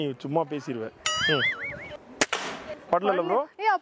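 A single sharp crack of an air gun being fired, with a short hissing tail, about two and a half seconds in. Just before it, a warbling tone lasts about a second.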